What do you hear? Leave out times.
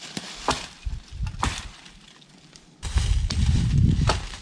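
Dry dead branches cracking and snapping, with crunching and scraping through dry leaf litter, as a long dead tree is wrestled and dragged through brush.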